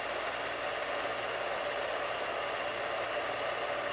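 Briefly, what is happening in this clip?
A film projector running steadily, an unchanging mechanical whirr.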